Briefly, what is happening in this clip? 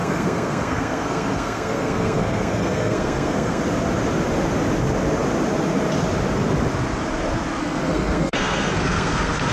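Ride-on miniature railway train running along its track: a steady rumble of wheels on the rails.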